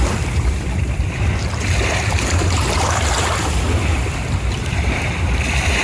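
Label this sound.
sea waves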